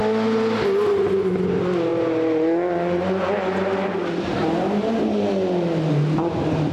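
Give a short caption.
Rally car engines at full throttle as cars pass, the note climbing and dropping again and again through gear changes and braking for corners.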